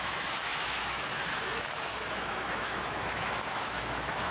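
Ice rink game ambience: a loud, steady rushing noise with no distinct hits or voices standing out.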